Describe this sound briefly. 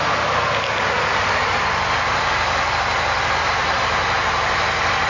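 Harley-Davidson Heritage Classic 114's Milwaukee-Eight 114 V-twin starts with a sudden loud burst.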